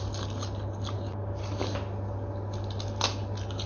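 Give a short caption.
Roasted seaweed snack sheets being bitten and chewed close to the microphone.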